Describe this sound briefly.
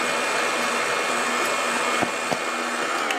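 Fellow Opus burr grinder's motor running with the chamber emptied, a steady whine, while the lid bellows is pumped to blow out the grounds retained in the grinder.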